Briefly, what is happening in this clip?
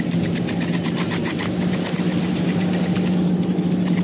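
Knife blade scraping the scales off a needlefish (todak) in quick, repeated strokes along the body. A steady low hum runs underneath.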